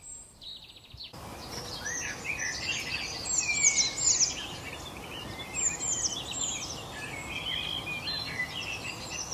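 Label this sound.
birds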